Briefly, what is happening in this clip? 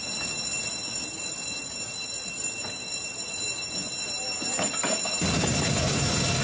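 A steam locomotive.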